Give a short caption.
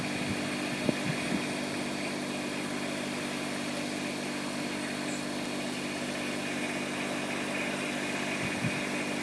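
Trailer-mounted diesel pump set running steadily at a constant speed.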